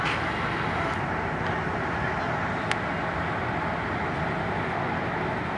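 Steady rumble of idling vehicle engines, with a sharp click at the very start and a fainter one about three seconds in.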